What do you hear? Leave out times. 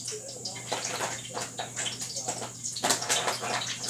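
Hot frying grease crackling and hissing unevenly as it heats.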